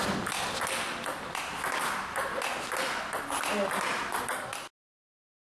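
Table tennis rally against a returnboard: sharp clicks of the celluloid ball on bat, table and board, about three a second. The sound stops abruptly about a second before the end.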